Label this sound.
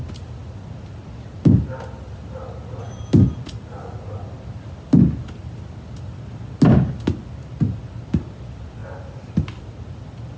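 lacrosse ball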